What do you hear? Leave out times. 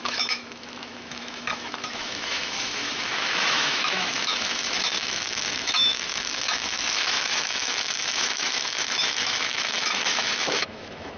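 Food sizzling on a hot iron teppan griddle, with metal spatulas clicking and scraping against the plate.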